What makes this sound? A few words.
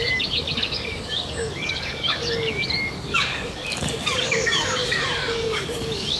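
songbirds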